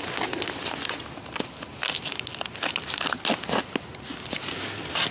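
MRE entrée retort pouch being torn open by hand, with the crinkling and ripping of the stiff foil-laminate packaging; a sharp crackle stands out about three seconds in.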